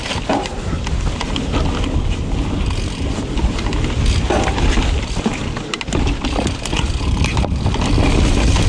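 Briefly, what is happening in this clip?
2018 Intense Carbine 29er mountain bike ridden down a rocky dirt trail, picked up by a GoPro's microphone: steady rumble of wind and tyres with scattered knocks and rattles from the bike over rocks.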